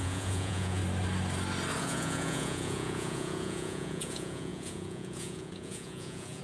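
A motor vehicle's engine passing by: a low hum that is loudest about one and a half seconds in, then fades away. A few faint clicks come later.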